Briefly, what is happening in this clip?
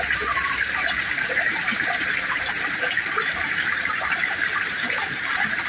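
Steady splashing and trickling of water falling into a garden fish pond.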